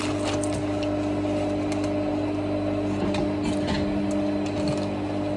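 Motor of an industrial Singer sewing machine humming steadily at idle, not yet stitching. A few soft knocks and rustles of leather being handled under the presser foot come about three and four seconds in.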